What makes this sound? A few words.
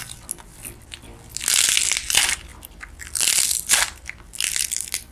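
clay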